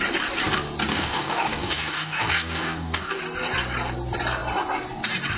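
Metal ladle clinking and scraping in a metal frying pan as chopped chicken is stir-fried over a high gas flame, in repeated irregular knocks over a steady sizzling hiss.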